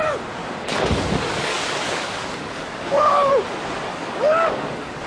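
A man shouts as he jumps from a sea cliff, then a splash as he hits the water about half a second in, followed by churning surf. Two more shouts come from him in the sea.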